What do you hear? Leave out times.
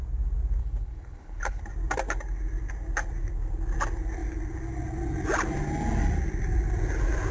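Close rustling and clicking of a jacket and bag being handled against a body-worn camera.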